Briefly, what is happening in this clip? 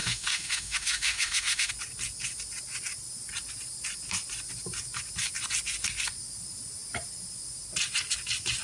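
Small bristle brush scrubbing washing-up-liquid soap mix onto a two-stroke engine's aluminium crankcase, in two bursts of quick back-and-forth strokes with a few single taps between. The soap is being lathered over the casing and screw holes so that air leaking from the pressurised crankcase would show as bubbles.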